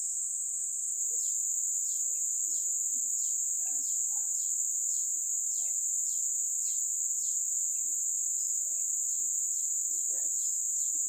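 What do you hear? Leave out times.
Steady, high-pitched drone of insects in riverside forest.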